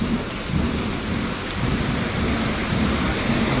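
Water from a street fountain pouring down its stepped cascade into the basin: a steady rushing splash, with a low rumble underneath.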